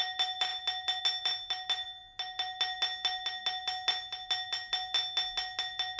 Sound effects > Other
Glass applause 34
applause, cling, clinging, FR-AV2, glass, individual, indoor, NT5, person, Rode, single, solo-crowd, stemware, Tascam, wine-glass, XY